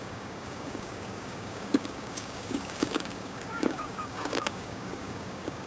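Rice being washed by hand in a metal bowl of water: wet squelching and splashing as handfuls are rubbed and squeezed, with water dripping back into the bowl. The short wet clicks start about one and a half seconds in, over a steady background hiss.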